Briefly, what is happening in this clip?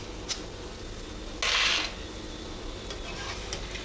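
Boondi frying in a wok of hot oil, with scattered light ticks and crackles.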